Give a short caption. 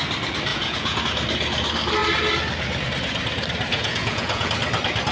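Road traffic: a steady vehicle rumble with horns beeping several times.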